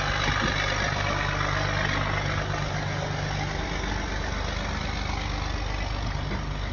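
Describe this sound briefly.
A boat engine idling steadily with a low hum.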